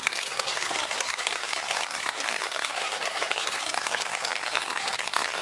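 Audience applauding at the end of an orchestral piece, many hands clapping at a steady level.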